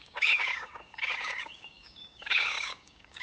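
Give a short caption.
A tom turkey gobbling again and again.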